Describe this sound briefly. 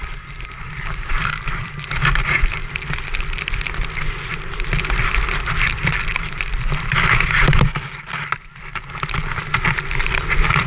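Splitboard riding down fresh snow, heard through a GoPro Hero 4: a steady, muffled rush of the board sliding and carving through snow, with brief squeaky whines as the edges bite. A few knocks are heard along the way.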